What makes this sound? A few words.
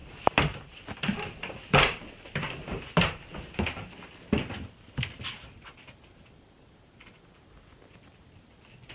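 knocks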